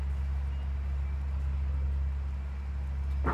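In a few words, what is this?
road traffic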